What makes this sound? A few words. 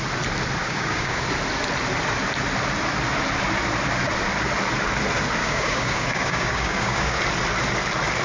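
stream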